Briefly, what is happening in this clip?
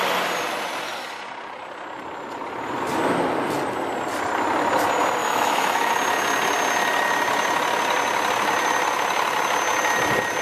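Cummins ISM inline-six diesel engine running, heard close up in the open engine bay.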